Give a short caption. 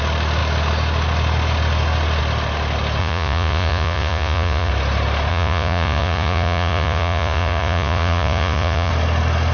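Massey Ferguson 246 4WD tractor's diesel engine running steadily under load while driving a rotary tiller through the soil, growing a little louder as the tractor draws near.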